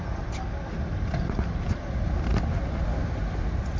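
Outdoor background noise with a steady low rumble, broken by a sharp knock about one and a half seconds in and a softer one about a second later.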